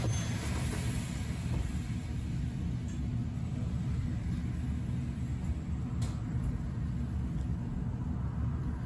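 Steady low rumble inside the upper deck of a stationary Alexander Dennis Enviro400EV battery-electric double-decker bus, with a single thump about a third of a second in and a faint click a little after six seconds.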